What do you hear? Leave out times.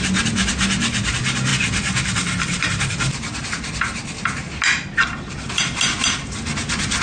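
Revolver grip panels being scrubbed in a glass dish with a toothbrush and a sudsy cloth: quick rubbing strokes, with many sharp clicks and knocks of the grips and brush against the glass.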